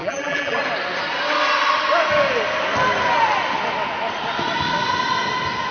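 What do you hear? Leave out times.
Basketball game sounds in a reverberant sports hall: the ball bouncing on the court among players' and spectators' shouts and calls.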